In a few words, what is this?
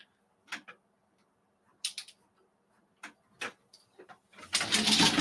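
braiding bobbins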